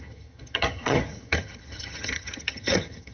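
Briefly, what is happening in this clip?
Plastic shrink-wrap being picked at and peeled off a box of markers.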